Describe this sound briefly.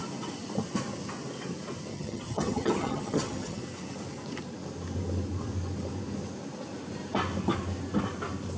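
Alpine coaster sled running along its steel-tube track.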